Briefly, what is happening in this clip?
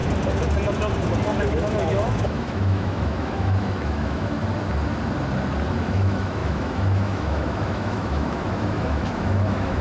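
Outdoor street ambience.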